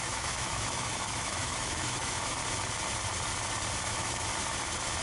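Steady, even hiss of a methanol-fuelled alcohol burner heating a lidded pot of water that is just short of the boil.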